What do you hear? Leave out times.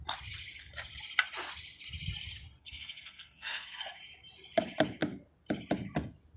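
Terracotta clay roof tiles clinking and knocking as they are laid in mortar, with stretches of scraping in between.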